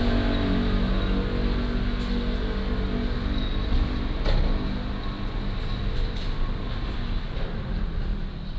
Guozhong Rd., Jinsha Township - In front of convenience stores
Small towns, In front of convenience stores, Traffic Sound